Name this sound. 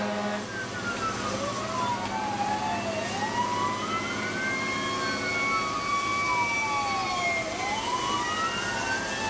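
fire engine siren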